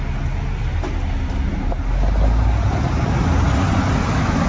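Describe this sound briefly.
Cummins 855 Big Cam six-cylinder diesel of a 1983 Crown tandem bus running as the bus drives, heard from inside the cab with a heavy low rumble.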